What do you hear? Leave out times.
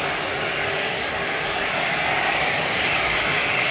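Boeing C-32A (757-200) with two Pratt & Whitney PW2040 turbofans running at low taxi power as the jet lines up on the runway. A steady jet rumble carries high whining tones that drift slightly in pitch.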